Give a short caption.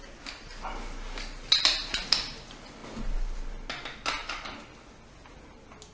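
Brass and steel lance-holder fittings clinking and scraping as they are handled and fitted together.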